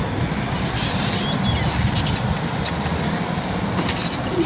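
Steady low rumble of a level-crossing scene, easing a little after about two and a half seconds, with a faint high chirp about one and a half seconds in. Near the end a steady low hum starts up: the level crossing's barrier mechanism beginning to lift the barriers.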